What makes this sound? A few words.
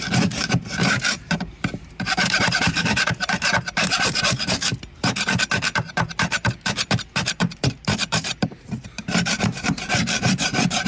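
hand scraping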